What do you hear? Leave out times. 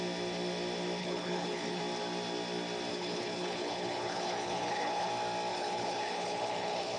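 Supermarket refrigeration compressor rack running: a loud, steady mechanical hum with several droning tones over a hiss.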